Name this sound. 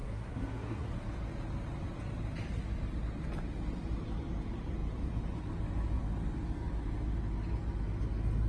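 car engine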